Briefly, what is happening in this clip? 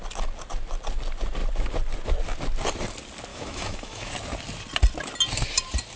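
Gloved hands scraping and pulling away loose earth and ash covering a charcoal kiln, with crumbling soil and clods falling in a quick run of small knocks and scrapes.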